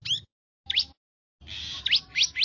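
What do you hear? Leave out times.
Common tailorbird calling.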